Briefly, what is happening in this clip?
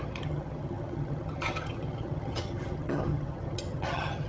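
Scattered light clicks and taps of small hard objects being handled on a workbench.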